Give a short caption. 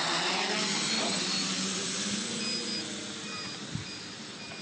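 Quadcopter's electric motors and propellers whirring through lift-off.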